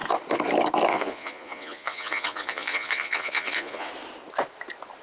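Wooden craft stick stirring and scraping thick washable paint inside a plastic paint bottle: a quick run of scrapes and clicks that thins out after about a second. A few light taps and knocks from handling the bottle follow.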